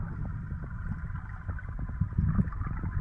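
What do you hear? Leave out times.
Muffled underwater sound picked up by a camera in a waterproof housing: a low rumble of water moving past it.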